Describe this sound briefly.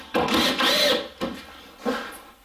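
Cordless drill driver running in bursts, driving screws into a timber shed panel.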